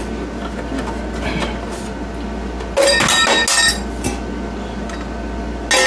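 Sheet-metal parts of a slot machine's coin hopper clinking and rattling against each other as they are taken apart: a burst of sharp clinks with a metallic ring about two and a half seconds in, and a shorter clatter near the end.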